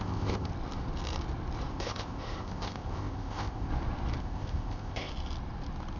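Knife sawing through the toasted crust of a grilled hot sandwich on a wooden cutting board: a series of short, irregular scraping strokes of the blade.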